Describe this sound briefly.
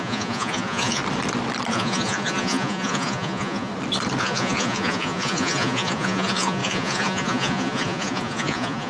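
Rain falling, with many irregular close drops ticking and spattering throughout, over a faint low steady hum.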